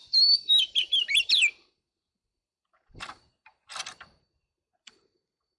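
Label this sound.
magpie-robin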